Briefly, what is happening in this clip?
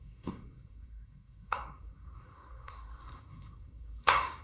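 Philips flat iron being handled and clamped on a strand of hair: a few sharp plastic clicks and clacks, three of them.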